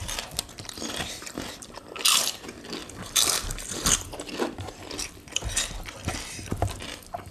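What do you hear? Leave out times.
Close-miked eating sounds: wet chewing and lip smacking as two people eat rice and chewy squid in chilli sambal with their hands, with the squish of fingers mixing rice and scattered small clicks.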